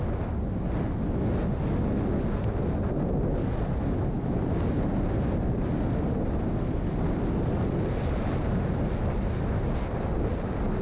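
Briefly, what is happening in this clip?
Wind rushing loudly over the camera microphone of a mountain bike riding downhill, a steady low rumble with a few light clicks and rattles from the bike and trail.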